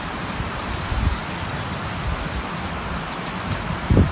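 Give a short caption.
Wind gusting over the microphone.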